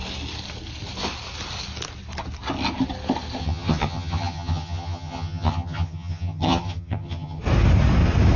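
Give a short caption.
Hands handling a towel and a water bottle with paper tags: soft rustling and crinkling.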